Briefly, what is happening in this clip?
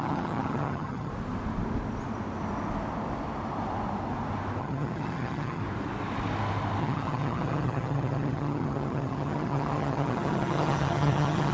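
Twin turboprop engines of a Canadair CL-215T/415 water bomber running as it flies low overhead.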